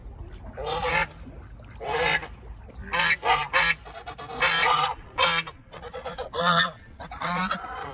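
Domestic geese honking: a string of about nine loud, harsh honks, some coming in quick succession.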